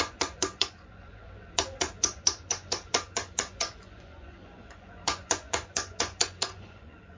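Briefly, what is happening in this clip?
A small hammer tapping a hand-held steel chisel along the engraved outlines of a brass plate.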